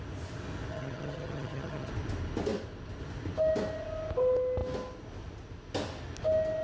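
New York City subway train standing at an elevated station, rumbling steadily, with a few sharp clanks. A two-note falling chime, a higher note then a lower one, sounds about three and a half seconds in and again near the end: the door chime that warns the doors are about to close.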